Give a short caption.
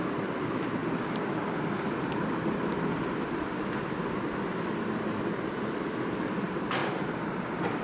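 Steady background hum and hiss of room noise.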